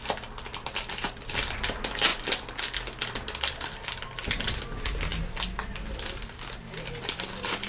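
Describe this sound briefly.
Foil wrappers of 2012-13 Panini Prime Hockey card packs crinkling and tearing in the hands as the packs are pulled open: a run of quick, irregular crackles.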